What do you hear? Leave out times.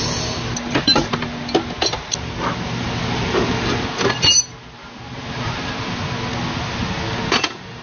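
Compressed air hissing out of a rubber air hose at its brass fitting.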